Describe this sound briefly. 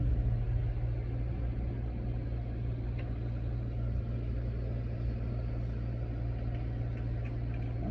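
Steady low road and engine noise inside a moving car's cabin.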